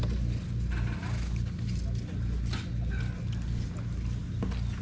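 Tabby cat purring, a low steady rumble that swells and eases with each breath, as it is stroked on the head and chin.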